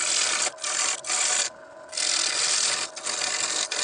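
A scraper cutting a spinning dogwood bowl on a wood lathe: a loud hissing scrape in several passes, broken by short pauses as the tool comes off the wood, the longest about two seconds in. A steady hum from the lathe runs underneath.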